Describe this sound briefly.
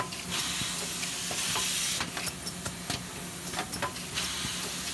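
1996 Hang riveter three-ring binder machine running: a steady motor hum under rapid mechanical clicks and knocks.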